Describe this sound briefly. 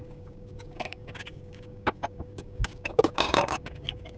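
Ground spice being poured and scraped from glass bowls through a plastic funnel into glass spice jars, in a series of short rustling bursts, with small clinks and knocks of glass jars and lids between them.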